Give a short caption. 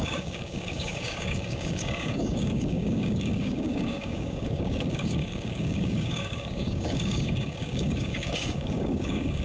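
Fishing boat at sea: steady low rumble of the boat's engine and the wash of the sea against the hull, with a couple of brief knocks.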